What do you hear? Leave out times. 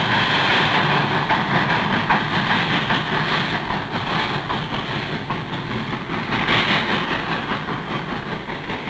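A steam-hauled coal train running past.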